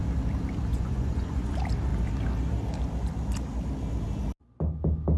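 Koi pond: gentle water noise with a few small splashes and slurps as the fish mouth at the surface, over a steady low rumble. About four and a half seconds in it cuts to quick knocking on a wooden door, several raps in a row.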